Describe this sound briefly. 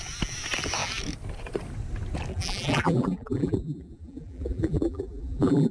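Wind and sea noise.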